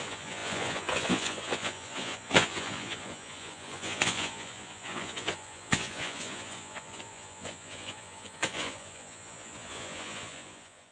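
Footsteps crunching through dry leaf litter and brushing through undergrowth, with sharp snaps of twigs at irregular intervals, over a steady high insect drone. The sound fades out near the end.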